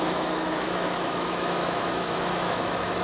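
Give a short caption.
Wood-Mizer LT40 hydraulic bandsaw mill running steadily, its band blade sawing through a monkey puzzle log to take off a slab.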